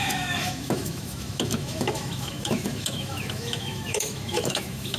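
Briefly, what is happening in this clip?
Irregular metallic clicks and clinks of a socket wrench and extension working a nut on a car's A/C compressor belt tensioner, being loosened.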